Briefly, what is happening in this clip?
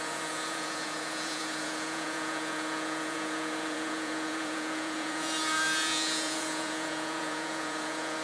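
Large five-axis CNC router's spindle running with a steady whine while its cutter mills a block of stacked wooden beams, with the hiss of chips being cut.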